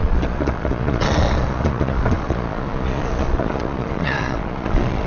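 Longboard wheels rolling over concrete pavement and paving slabs: a steady rumble with frequent short clicks as the wheels cross the joints, with wind buffeting the microphone.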